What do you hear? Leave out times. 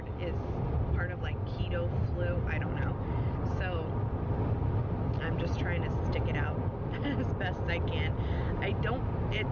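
A woman talking inside a moving car's cabin, over the car's steady low road and engine rumble.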